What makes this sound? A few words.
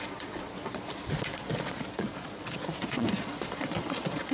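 equipment handling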